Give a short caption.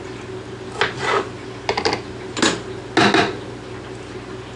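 Kitchen knife slicing cucumber on a cutting board: irregular sharp taps of the blade against the board, singly and in quick clusters.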